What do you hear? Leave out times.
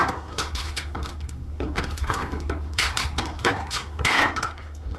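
Hands working behind a motorcycle's plastic rear fender panel, starting a Nylock nut on its bolt: irregular small clicks, knocks and rattles of plastic and metal parts, with several louder knocks scattered through.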